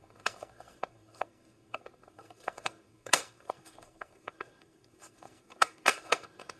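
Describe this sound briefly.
Small plastic parts being handled and clipped together on a wooden table.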